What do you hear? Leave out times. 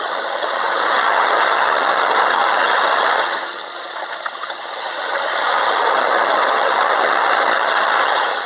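Small waves breaking and washing up a sandy beach.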